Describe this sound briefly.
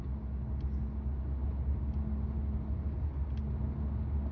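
Steady road noise heard from inside a moving car on a freeway: a low rumble of tyres and engine with a steady low hum.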